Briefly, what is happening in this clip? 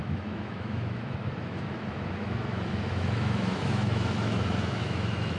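Road traffic passing along a city street: a steady rumble and tyre noise.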